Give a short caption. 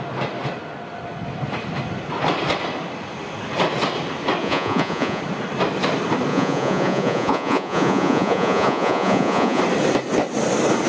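Meitetsu Mikawa Line electric train running on the rails, wheels clicking over the rail joints, growing steadily louder as it comes in.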